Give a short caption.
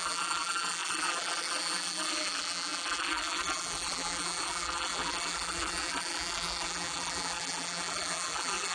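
E-sky Belt-CP electric radio-controlled helicopter in flight: a steady high motor and gear whine over the whir of its rotor blades.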